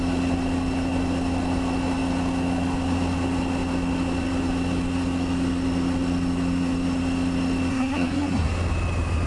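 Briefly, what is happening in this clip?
Triumph Daytona 675R's inline three-cylinder engine running steadily under way.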